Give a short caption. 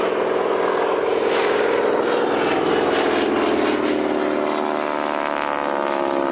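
Grumman G-164 Ag-Cat biplane's engine and propeller droning as it flies a display pass.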